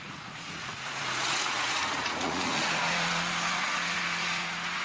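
Rally car engine at high revs as the car drives past at speed, with rushing tyre and road noise. It grows louder to a peak about three seconds in, then holds a steady pitch as it moves off.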